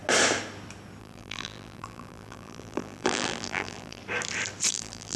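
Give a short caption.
Slime being squeezed and kneaded by hand, giving short scattered crackles and squishes, only a little of the crunching it usually makes.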